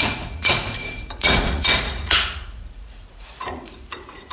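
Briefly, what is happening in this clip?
Rusty adjusting nut of a vintage Gedore corner pipe wrench grating as it is turned along its threaded rod.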